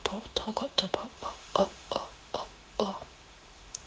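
Soft whispered light-language vocalising: quick strings of short, repetitive nonsense syllables, dying away about three seconds in.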